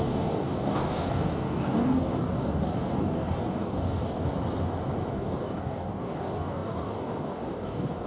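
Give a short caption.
A GBRf Class 66 diesel locomotive passes close by hauling a container freight train.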